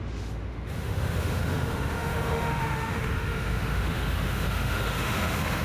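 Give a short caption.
Street traffic.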